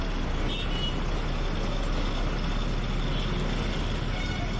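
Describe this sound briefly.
Bus engine and road noise heard from inside the bus's cabin as it moves off.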